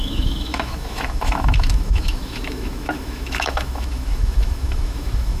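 A handheld Homelite chainsaw being handled: scattered clicks and knocks from its plastic housing and parts as it is turned over by hand, over a steady low rumble. A brief high tone sounds just after the start.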